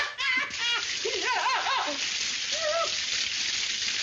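Water gushing and spraying from burst plumbing pipes, a steady hiss, with a man's high, rising-and-falling comic yelps and whoops over it.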